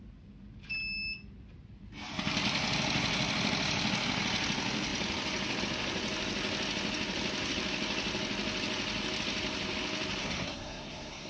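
Banknote sorting machine giving a short beep, then its note-feed rollers whirring steadily as it counts a stack of about a hundred notes. Near the end it runs on more quietly for a moment and then stops.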